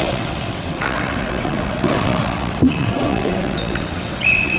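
Steady background noise with one sharp thud a little under three seconds in, and a short steady high tone near the end.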